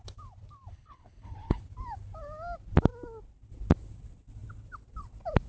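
American Pit Bull Terrier puppies whimpering: a quick run of short, high squeaks that fall in pitch, several a second, then a few longer wavering cries near the middle. Several sharp clicks are also heard.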